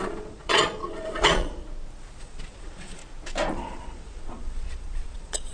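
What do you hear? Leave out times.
Dishes and utensils clinking, knocking and scraping during food preparation, in irregular strokes.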